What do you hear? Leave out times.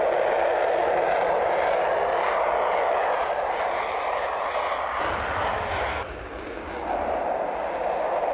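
Eurofighter Typhoon jets taking off, their twin turbofan engines running at high power in a loud, steady roar.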